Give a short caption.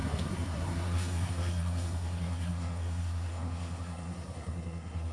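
Freight train cars rolling past: a steady low rumble of wheels on rail.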